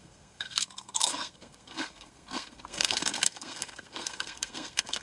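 A Sun Chips Harvest Cheddar multigrain chip bitten and chewed close to the microphone: a run of irregular crisp crunches.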